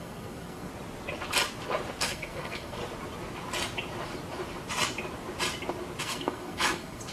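Short, sharp clicks and wet smacks, about seven spread unevenly over several seconds, from sipping red wine and working it around the mouth to taste it.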